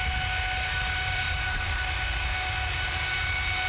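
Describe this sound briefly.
GE90-115B high-bypass turbofan running steadily at full power on a test stand: a deep, even rumble with several steady high-pitched tones over it. The engine is held at its triple-red-line test point, with fan speed, core speed and exhaust temperature all at their limits, making over 120,000 lb of thrust.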